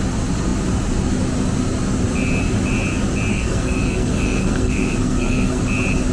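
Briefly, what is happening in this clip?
Door warning beeps of a Muni Siemens LRV4 light rail car.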